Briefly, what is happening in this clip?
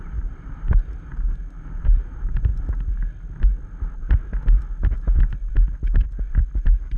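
A horse cantering on a sandy track, heard from the saddle.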